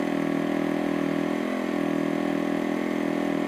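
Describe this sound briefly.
Motorcycle engine idling steadily while it warms up, its tappets freshly adjusted.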